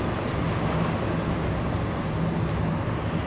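Steady low engine rumble and hum from a chemical tanker passing close by under way.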